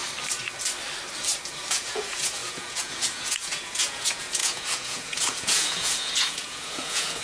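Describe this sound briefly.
Young Presa Canario puppies yapping and whining.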